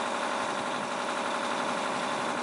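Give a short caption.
Diesel engine of a 2014 Volvo VNM day cab tractor running.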